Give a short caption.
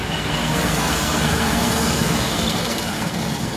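Road traffic and vehicle noise.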